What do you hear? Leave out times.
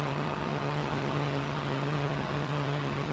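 SNCF TGV high-speed train moving slowly past, with a steady low hum over a broad rumble.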